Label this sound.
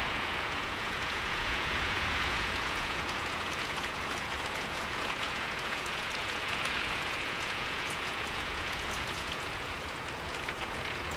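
hiss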